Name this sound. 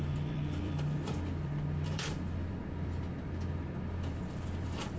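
cardboard tube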